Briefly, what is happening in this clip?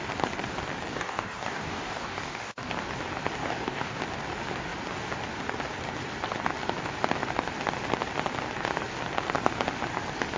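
Steady rain falling, an even hiss thick with the ticks of individual drops.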